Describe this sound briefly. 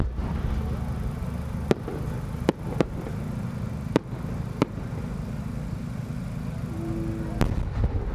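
Large Japanese warimono firework shell (shakudama) being launched and bursting.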